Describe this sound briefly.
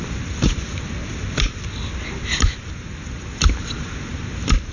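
Metal blade of a long-handled digging tool striking into soil again and again.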